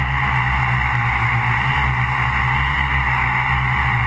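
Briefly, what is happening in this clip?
MikroKopter Quadro XL quadcopter's motors and propellers running with a steady whine heard from the onboard GoPro.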